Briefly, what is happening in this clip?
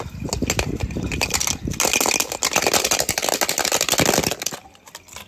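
Small hard toys clattering and crunching as they are handled.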